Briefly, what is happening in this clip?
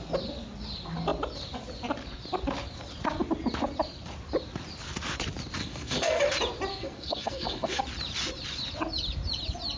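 Aseel chickens clucking and calling, with short sharp clicks scattered throughout.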